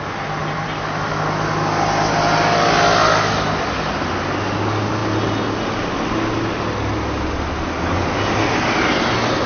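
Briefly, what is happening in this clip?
City street traffic: motor vehicles passing close by.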